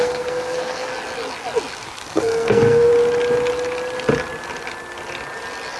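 Muddyfox Electric Avenue e-bike's motor whining at a steady pitch as its pedal-assist cuts in with the rear wheel lifted and pedalled. It drives twice, each time for about two seconds and then fading as the wheel spins down, with a few sharp clicks from the drivetrain.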